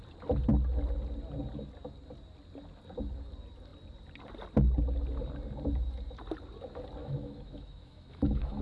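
Canoe paddling: three sharp knocks on the canoe hull, about half a second in, midway and near the end. Each is followed by a deep hollow ringing of the hull that fades over a second or two, with softer paddle and water sounds between.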